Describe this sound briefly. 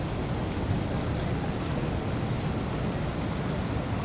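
Steady, even outdoor background noise like a hiss.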